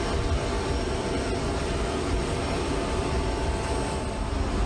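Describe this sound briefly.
Steady jet aircraft engine noise.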